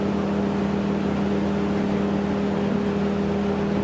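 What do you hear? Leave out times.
SCM Accord 40 FX CNC machining centre running, its spindle spinning a sanding brush: a steady hum with a broad rush of noise.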